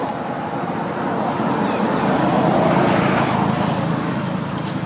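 A road vehicle passing by off-camera, its noise swelling to a peak about three seconds in and then fading.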